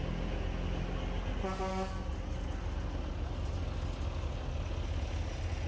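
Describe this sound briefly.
Tractor engines running steadily.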